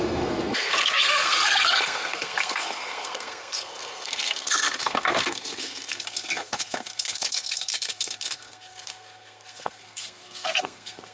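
A steady noise stops abruptly about half a second in. Then come irregular rustling, clicks and knocks of a person climbing down a folding attic ladder and walking across the floor, picked up close by a head-mounted camera.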